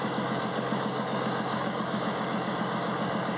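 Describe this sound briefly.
Engine of a truck built from a military deuce and a half idling steadily, with an even, rapid pulse.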